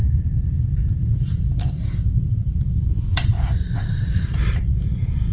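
Light paper-handling sounds: a few soft clicks and brief rustles of cardstock pieces being picked up and set down, over a steady low hum.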